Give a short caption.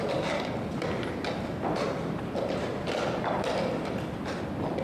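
Scattered sharp clicks of chess pieces and clock buttons from boards around a tournament playing hall, a few at a time.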